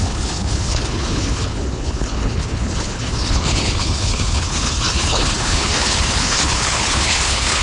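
Footsteps and beagle pups crunching and rustling through dry fallen leaves, with wind rumbling on the microphone.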